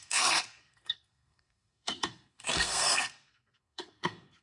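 Milwaukee Fuel cordless impact driver running in several short trigger bursts, backing out the 10 mm bolts that hold the cone on a jet-ski jet pump.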